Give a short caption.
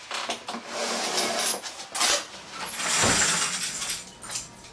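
Window blind being pulled and raised by hand.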